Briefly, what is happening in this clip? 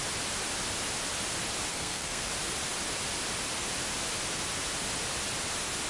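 Whitewater of a river falls rushing over rock ledges: a loud, steady hiss that does not change.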